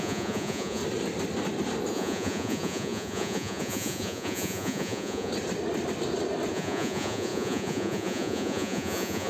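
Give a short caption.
Freight train of open-top steel wagons rolling steadily past at close range: a continuous loud rumble of wheels on rail, with a few sharp wheel clicks over rail joints.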